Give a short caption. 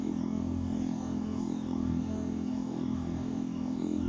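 Motorcycle engine running at riding speed.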